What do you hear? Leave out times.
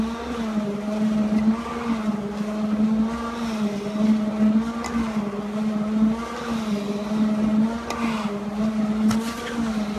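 Stair-climbing machine's motor running with a steady whine.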